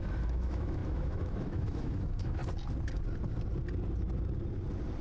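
Marshrutka minibus cabin noise on the move: loud, steady low rumble of engine and tyres on the road, with scattered rattles and knocks from the bodywork.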